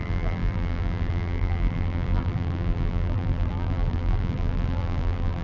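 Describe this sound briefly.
Busy city intersection ambience: a steady low rumble of road traffic, with people's voices nearby.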